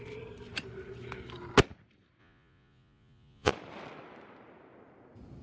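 Handheld firework mortar tube firing. The lit fuse hisses for about two seconds, then the shell launches with a very loud bang. A second sharp bang about two seconds later trails off in a fading hiss.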